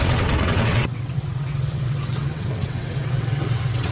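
A loud, rapid rattle cuts off suddenly about a second in. After it a low steady hum remains, with faint rustling of paper being folded by hand.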